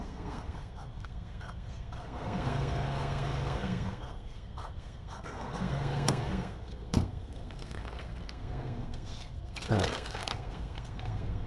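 Scissors cutting through paper pattern sheets, a dry scraping crunch, with two sharp clicks in the middle and a rustle of paper being lifted and moved near the end.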